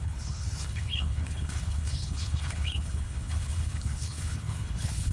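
Open-field ambience: a steady low rumble, with a short rising chirp twice, a brief high rapid trill and a faint steady high whine over it.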